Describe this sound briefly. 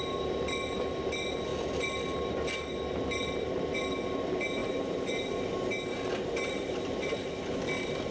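EMD SW9 switcher locomotive rolling along the track, heard close to its wheels and truck: a steady loud rumble of steel wheels on rail and running gear.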